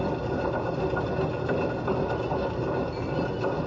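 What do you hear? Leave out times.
Washing machine drum turning through a wash, heard from inside the drum: a steady motor hum with water and suds sloshing, and a few sharp knocks against the drum.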